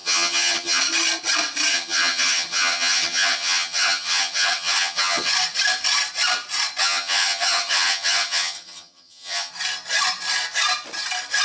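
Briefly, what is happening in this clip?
Hand hacksaw cutting through a rusty steel pipe held in a vise: a loud, repeated scratchy rasp of back-and-forth strokes, with stretches of steady sawing broken by short pauses and choppier strokes.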